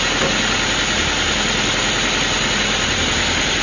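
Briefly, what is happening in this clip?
Band sawmill running steadily with a hissing hum while the teak log is moved into place, its blade not yet in the wood.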